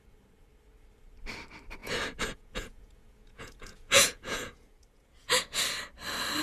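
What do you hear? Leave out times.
A girl crying: irregular sobbing breaths, sniffs and shaky gasps that come in fits with short pauses between.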